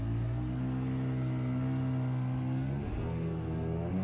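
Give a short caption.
Outboard motor of a small speedboat running at a steady high throttle.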